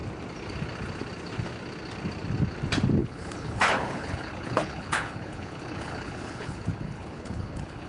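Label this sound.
wood fire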